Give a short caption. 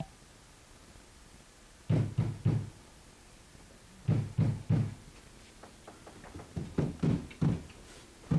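Knocking on a door: sets of two or three knocks with pauses between them.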